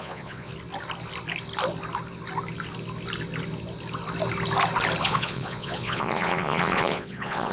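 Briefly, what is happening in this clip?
Water splashing and lapping against the hull of a small aluminium boat, with a faint steady hum underneath.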